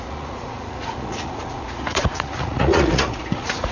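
A few sharp knocks on a door, about halfway through.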